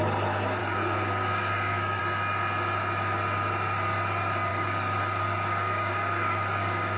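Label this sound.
CNC mill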